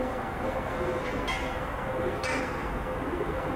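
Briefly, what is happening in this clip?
Outdoor ambience.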